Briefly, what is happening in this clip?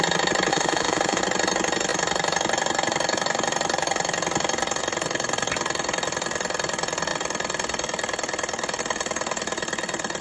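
Small model Stirling hot air engine running.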